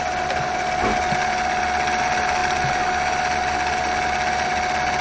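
Small electric draught fan on the chimney of a 2-inch scale Burrell traction engine model running steadily: a constant hum with one steady whine, drawing the fire while steam is raised.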